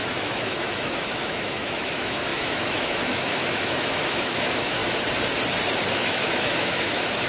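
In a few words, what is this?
rain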